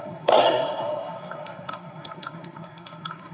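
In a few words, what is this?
metal clink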